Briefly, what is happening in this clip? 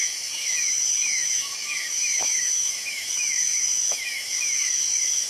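Night insects chirping in the forest.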